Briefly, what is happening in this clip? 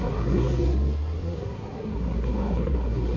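Stunt motorcycle engine held at high revs while its rear tyre spins and skids through drift circles on concrete.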